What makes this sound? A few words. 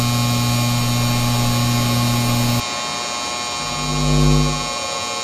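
hum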